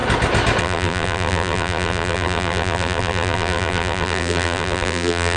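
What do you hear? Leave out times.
Bajaj Pulsar 220F's single-cylinder engine running through its open exhaust with the muffler removed.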